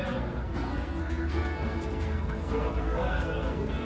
neoscenes: back on Whiskey Row